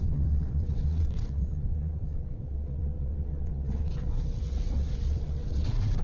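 Road and tyre rumble picked up by a microphone taped next to a Honda Amaze's front tyre during a slow right-hand U-turn, with a repeated 'kat kat kat' clicking knock on full lock. The owner puts the noise down to a faulty right-side front drive shaft.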